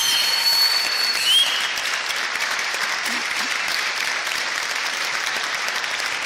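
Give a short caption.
Audience applause in a large hall, sustained and loud.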